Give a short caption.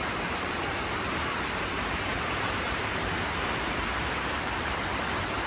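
Ocean surf as a steady, even rush of noise, with no separate wave breaks standing out.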